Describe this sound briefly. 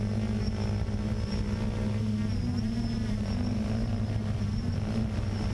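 Drone's electric motors and propellers buzzing steadily in flight, picked up by its on-board camera, the pitch wavering slightly.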